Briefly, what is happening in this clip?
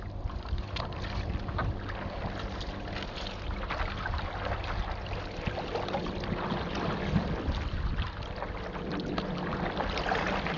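Wind buffeting the microphone and water splashing and sloshing around a stand-up paddle board.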